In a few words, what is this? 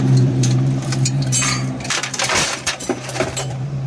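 chain hoist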